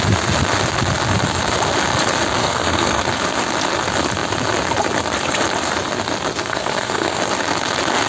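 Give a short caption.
Steady rain falling on the surface of shallow floodwater, an even hiss.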